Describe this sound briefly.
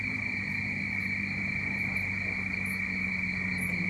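Crickets trilling in a steady night chorus.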